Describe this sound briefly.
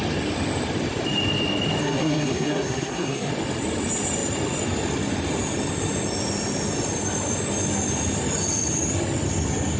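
Passenger train of PKP Intercity coaches behind ÖBB Taurus locomotive 1216 902 rolling slowly into the platform. Its wheels and track give a steady rumble, with thin high squeals from wheels and brakes coming and going.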